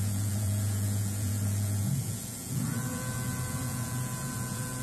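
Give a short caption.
Laguna Smart Shop II CNC router's equipment running with a steady low electrical hum.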